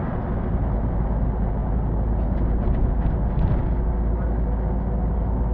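City bus driving along, heard from inside: steady engine and road noise, mostly low in pitch, with a few light rattles in the middle.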